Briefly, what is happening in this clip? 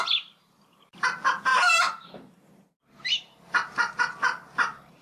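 Chicken clucking and cackling: runs of quick clucks alternate with long, drawn-out squawks, the pattern repeating several times.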